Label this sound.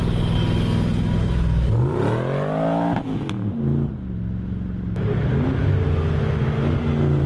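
V8 engine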